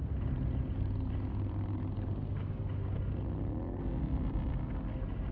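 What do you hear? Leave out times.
Harley-Davidson motorcycle engine running steadily at cruising speed, heard from the bike itself with wind and road noise over the microphone.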